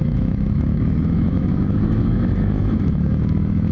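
Motorcycle running steadily while being ridden, a loud, even low rumble.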